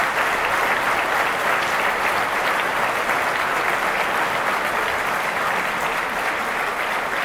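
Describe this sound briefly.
Large audience applauding steadily.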